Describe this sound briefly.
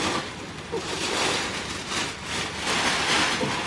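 Wrapping paper and tissue paper rustling and crinkling in uneven swells as a gift box is unwrapped and the tissue is pulled out by hand.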